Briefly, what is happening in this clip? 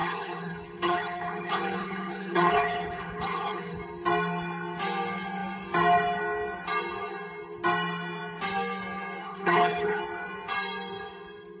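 Two swinging church bells, tuned to F3 and G3 (cast by the Magni founders in 1948 and 1853), rung a doppio.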